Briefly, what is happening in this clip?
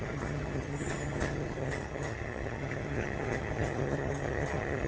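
Indian Railways passenger coaches rolling past close by at reduced speed: a steady heavy rumble of wheels on rails with irregular clicks over the joints, and a few brief high-pitched squeals.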